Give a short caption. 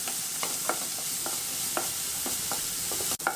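Diced carrots and green capsicum sizzling in oil in a non-stick pan while a spatula stirs them, scraping and tapping against the pan in quick irregular strokes.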